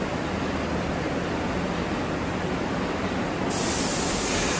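Steady rumble of a New York City subway train in the station, with a sudden high hiss coming in a little past halfway and holding.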